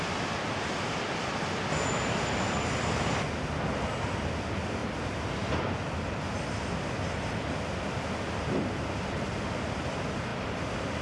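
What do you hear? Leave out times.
Whitewater rapids of the Kicking Horse River rushing, a steady, even noise of fast turbulent water.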